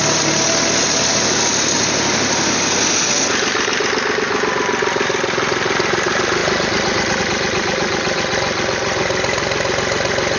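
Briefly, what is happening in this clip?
Tractor engine and a Zmaj 214 trailed corn picker running steadily.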